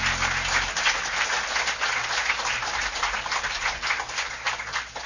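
A jazz trio's last chord rings out and dies away about half a second in, then a live audience applauds, the clapping fading out toward the end.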